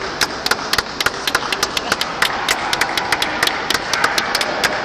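Rapid, irregular sharp knocks, several a second, over a steady hall background.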